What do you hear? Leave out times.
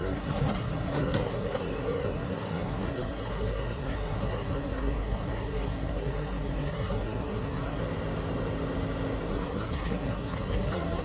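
Escorts Digmax backhoe loader's diesel engine running steadily while the backhoe digs and loads soil, its note shifting slightly now and then, with a few short sharp knocks.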